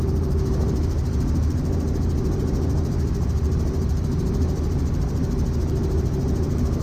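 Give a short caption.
Helicopter in steady forward flight, heard from inside the cockpit: a loud, even drone of rotor and engine with a strong low hum that does not change.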